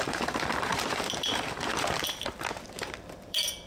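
Plastic bag crinkling as brittle pieces of kokum butter are poured out of it into a glass beaker, with a dense patter of small clicks as the pieces land. It thins out about three seconds in, with one brief sharp rustle near the end.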